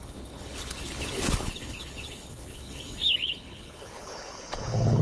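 Outdoor natural ambience with a steady background hiss, a few faint bird chirps and one short click. Near the end a louder, low, steady drone comes in.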